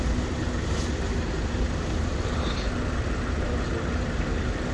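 Steady low rumble of road traffic, with a faint even engine hum.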